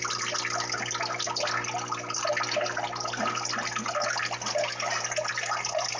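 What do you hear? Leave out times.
Steady trickling of running water, full of small irregular clicks, over a low steady hum.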